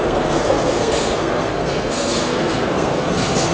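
Steady murmur of a crowded exhibition hall: many voices blurring together with the hall's echo, no single voice standing out.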